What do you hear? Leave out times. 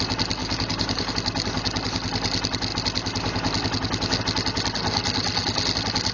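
Quad (ATV) engine running steadily at low speed, its firing pulses even throughout.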